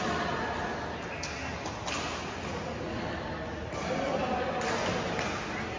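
Voices talking in a large, echoing indoor sports hall, with a few sharp clicks and knocks from play on the badminton courts, about four of them spread through the few seconds.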